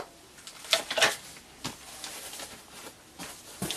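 Hard plastic of a He-Man toy vehicle clicking and knocking as it is handled and set down on a table. A handful of sharp taps: one at the start, two close together about a second in, another just before two seconds, and a last one near the end.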